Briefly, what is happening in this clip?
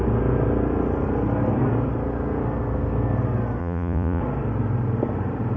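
ATV engine running steadily.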